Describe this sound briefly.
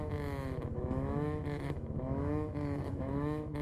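Motorcycle engines being revved again and again, the pitch rising and falling in repeated swells over a steady low engine rumble.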